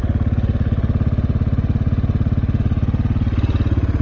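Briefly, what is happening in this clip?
Honda CRF230F dirt bike's single-cylinder four-stroke engine idling with a steady, even beat, the pitch holding level throughout.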